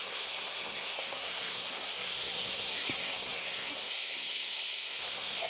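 Steady rushing and babbling of a small forest stream.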